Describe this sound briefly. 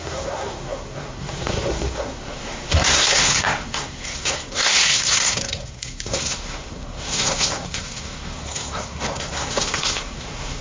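Footsteps crunching and scraping over debris on a concrete floor, in a series of loud, uneven bursts, with dogs barking in the distance.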